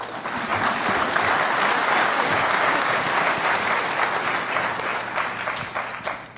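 Audience applauding at the end of a talk: the clapping swells quickly, holds for several seconds, then dies away near the end.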